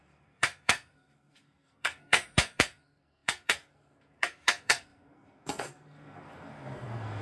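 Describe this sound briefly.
Hammer tapping on the steel body of a Kawasaki Ninja 250 rear monoshock held in a bench vise.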